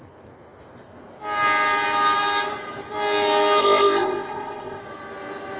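Train horn sounding two blasts, each about a second long, the first slightly longer.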